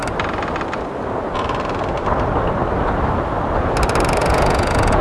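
Wood creaking in several drawn-out creaks, the kind of ship-timber creak laid over a pirate-ship scene, over a steady low rumble.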